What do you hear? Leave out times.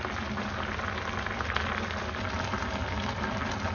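Spicy tofu hot pot boiling over medium heat in a stainless steel pot, with a steady bubbling full of small pops.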